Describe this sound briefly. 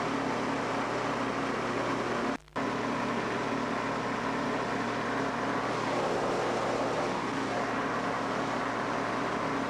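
Konig SD-570 four-cylinder two-stroke engine and propeller of an ultralight running steadily during takeoff and climb-out.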